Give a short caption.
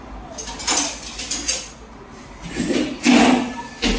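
A handful of soft, separate knocks and clicks over faint background noise.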